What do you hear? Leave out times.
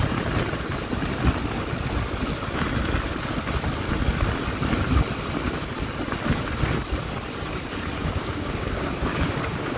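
Yamaha Crypton S small motorcycle riding along at road speed.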